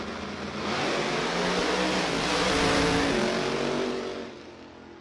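Drag racing cars at full throttle, accelerating down the strip with rising engine pitch. The engine sound is loudest about two and a half seconds in, then fades away.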